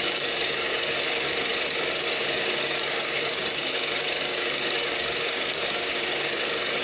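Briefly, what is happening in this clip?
Luch-2 8mm film projector running steadily, its motor and film transport making an even mechanical clatter.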